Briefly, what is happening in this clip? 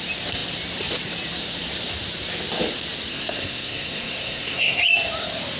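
Rural outdoor ambience with birds chirping now and then over a steady high hiss.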